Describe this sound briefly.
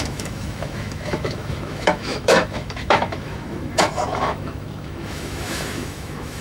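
Plates and bowls being set down on the floor and knocking together.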